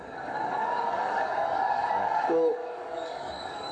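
A hall audience applauding, swelling over the first second and dying away about two and a half seconds in as a man's voice resumes.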